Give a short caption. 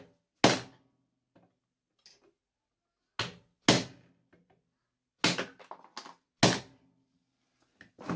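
Hammer blows on a cold chisel driven along the weld of a microwave oven transformer's steel core, to split off the steel.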